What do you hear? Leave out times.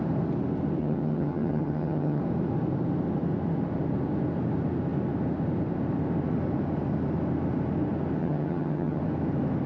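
Steady engine and airflow noise heard inside a jet airliner's cabin.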